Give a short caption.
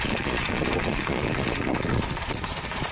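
Slavia D8 8 hp stationary engine catching.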